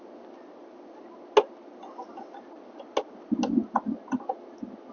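Mostly near silence, broken by a few faint, sharp clicks of a small flat screwdriver and gloved hands working the cord's wire terminals inside the EV charger's plastic housing. The clicks come singly, one about one and a half seconds in and the rest bunched together over the last two seconds, with a brief rustle among them.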